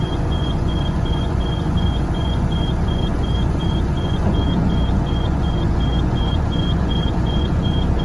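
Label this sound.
truck crane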